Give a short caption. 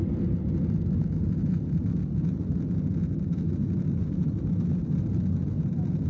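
Jet engine and airflow noise of a Boeing 737 heard inside the cabin.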